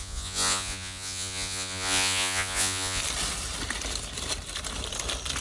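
Dry leaves and debris crackling and rustling as hands pull them out of a hollow in a tree trunk, with a couple of sharp snaps.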